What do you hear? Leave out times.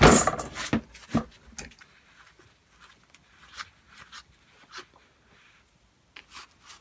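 Sporadic metal clicks and knocks of an adjustable spanner working on the fittings of an old Tecalemit grease gun.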